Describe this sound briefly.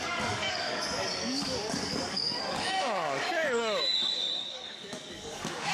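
Basketball game sounds in a reverberant gym: the ball bouncing on the hardwood-style court as it is dribbled, with players and spectators calling out. Brief high squeals break through several times.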